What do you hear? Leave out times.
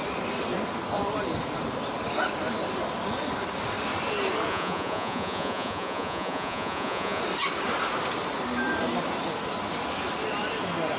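1/10-scale electric touring cars with 17.5-turn brushless motors racing round the circuit: high motor whines rise in pitch again and again as the cars accelerate out of the corners, over a steady background hiss.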